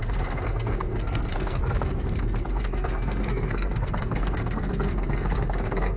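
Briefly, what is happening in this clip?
Wooden roller coaster train climbing its chain lift hill: the lift chain runs with a steady clanking rattle, with a constant stream of clicks over a heavy low rumble.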